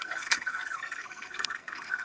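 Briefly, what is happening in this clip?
A series of light hammer taps on wood.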